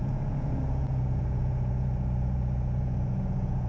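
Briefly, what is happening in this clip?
Light aircraft's piston engine and propeller droning steadily, heard inside the cockpit.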